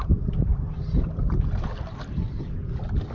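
Wind buffeting the microphone in an uneven low rumble, with the slosh of water around a small open boat and a few light knocks.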